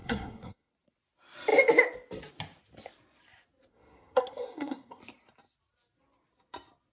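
A few short cough-like vocal sounds, about one and a half and about four and a half seconds in, with small knocks and clicks before them and gaps of dead silence between.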